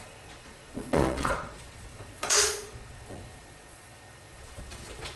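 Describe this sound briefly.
A metal door knob rattling and clicking as a cat paws and twists it.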